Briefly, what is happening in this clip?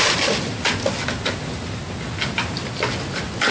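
Kittens scrambling and tussling in a towel-lined wicker basket: faint scattered rustles and light clicks of paws and claws on wicker and towel, with a few sharper clicks.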